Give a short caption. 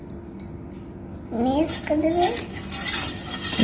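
Steel spoon stirring juice in a stainless steel bowl, scraping and clinking against the metal sides.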